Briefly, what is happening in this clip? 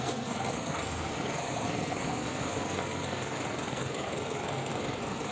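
Diesel farm tractor engine running steadily at low revs, heard from the driver's seat.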